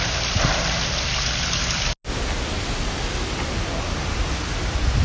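Steady rushing of water at a koi pond. About two seconds in it cuts off abruptly to a different steady outdoor hiss, with a low rumble building near the end.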